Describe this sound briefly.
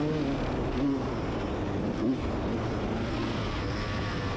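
Yamaha YZ125X's 125 cc single-cylinder two-stroke engine, ridden under load, its revs repeatedly climbing and dropping as the bike accelerates and backs off.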